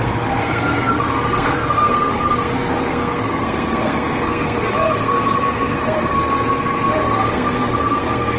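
A TCM FD250 heavy diesel forklift runs and drives slowly while carrying a load. Its engine gives a steady low rumble, with a wavering high whine over it.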